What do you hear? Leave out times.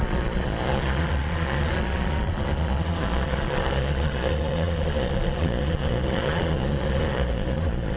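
DJI F550 hexacopter's six electric motors and propellers running steadily, heard from the GoPro on its frame, a loud multi-tone hum with a constant thin high whine above it. The pitch shifts slightly now and then as the motor speed changes.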